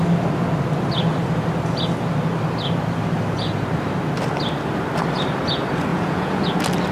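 Steady low rumble of a distant GE Dash 9-40CW diesel locomotive approaching along the line. Over it a bird gives short, falling chirps about once a second.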